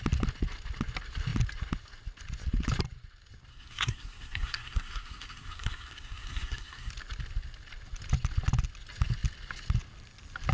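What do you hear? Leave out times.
YT Tues downhill mountain bike descending a rough rocky trail: tyres on dirt and rock, with frequent sharp knocks and rattles from the bike hitting rocks and roots, over a low rumble that swells and fades as wind hits the chest-mounted camera's microphone.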